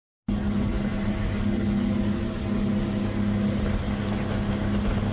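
Silence, then about two-thirds of half a second in, a 250-horsepower outboard motor cuts in, running steadily at speed, with rushing wind and spray from the boat's wake.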